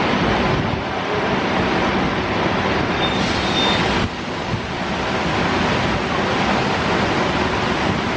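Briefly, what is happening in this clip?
Steady running noise of a moving electric local train: wheels on rail and rattling, with wind through an open coach door.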